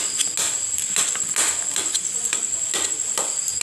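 Steel spoon clinking and knocking against a perforated stainless steel bowl while breaking up boiled bitter gourd pieces, about two sharp clinks a second.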